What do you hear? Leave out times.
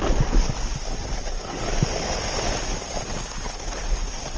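Snowboard riding fast through snow: the board's edges hissing and scraping through turns under a rush of wind on the camera's microphone.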